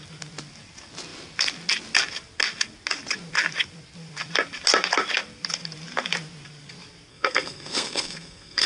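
Thick teal slime in a plastic tub being poked and pressed, giving irregular crackling clicks and pops in bunches.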